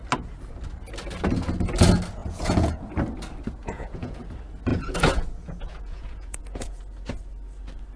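Knocks and footfalls as someone climbs the entry step into a motorhome and handles its entry door, with the loudest thumps about two and five seconds in.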